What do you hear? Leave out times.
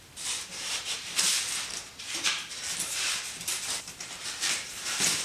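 Packing material being handled: plastic wrap crinkling and a large polystyrene foam insert rubbing and scraping against the cardboard box as it is pulled out, in a series of irregular scratchy rustles.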